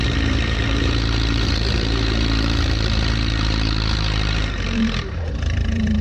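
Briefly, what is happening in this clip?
1979 Allis-Chalmers 715B backhoe loader's diesel engine running under load while the front bucket pushes and lifts snow.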